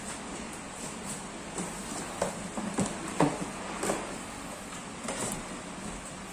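Rustling, soft knocks and clicks of a polyester Oxford insulated delivery bag being handled and opened by hand, with scattered short knocks every second or so over a steady background hiss.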